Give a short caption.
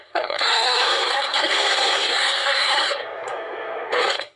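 Eton hand-crank emergency radio's speaker giving bursts of static as its tuning dial is turned: a few short hisses.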